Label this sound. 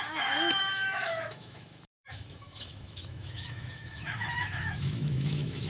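rooster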